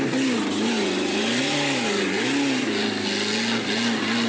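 An off-road 4x4's engine revving up and down over and over as it crawls through mud, its pitch rising and falling about once a second.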